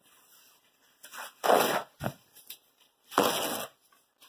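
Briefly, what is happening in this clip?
Scattered handling noises at a dinner plate.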